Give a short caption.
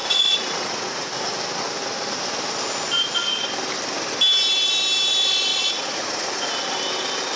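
Busy street traffic noise with vehicle horns honking several times.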